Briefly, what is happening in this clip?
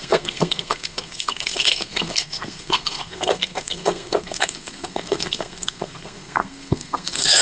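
Close-miked eating of raw red shrimp: the shells crack and peel in many small crisp clicks. A few longer wet sucking sounds come as the heads are sucked.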